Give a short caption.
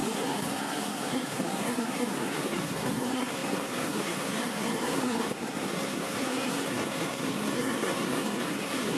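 New Holland CR 9090 combine harvester running close by.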